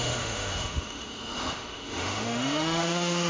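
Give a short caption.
Husqvarna power broom, a small gas engine on a shaft tool spinning a bristle sweeper brush through lawn and gravel.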